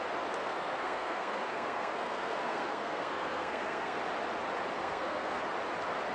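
Steady rush of flowing river water, an even hiss without breaks or changes.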